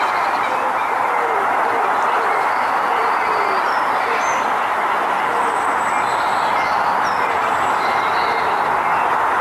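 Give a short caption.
Outdoor pond ambience.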